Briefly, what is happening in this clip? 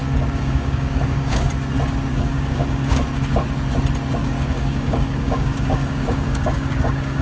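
CAT D6N crawler dozer's diesel engine running steadily, heard from inside the cab. Scattered sharp clicks sound over it.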